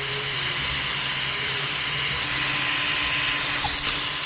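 Black & Decker heat gun running steadily, its fan blowing a loud rush of hot air with a low motor hum, shrinking heat-shrink tubing over an extension cord splice.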